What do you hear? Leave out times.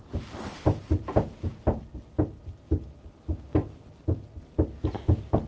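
Sandpaper rubbed back and forth over a fishing rod's tip at a newly glued tip-top.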